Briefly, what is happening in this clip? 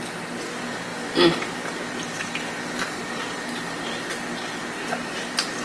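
Close-up chewing of a soft Italian sub sandwich: wet mouth clicks and smacks at irregular moments.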